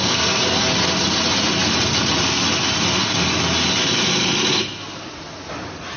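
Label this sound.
actuator motor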